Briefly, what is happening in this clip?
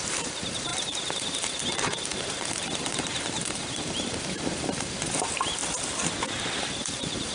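Wood fire of twigs and dry leaves crackling in a small steel fire grate, with a steady hiss and irregular sharp pops.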